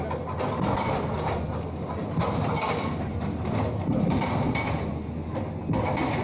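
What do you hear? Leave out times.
Hydraulic breaker on a SANY excavator hammering at a concrete road surface, a dense run of mechanical knocks, with crowd chatter underneath.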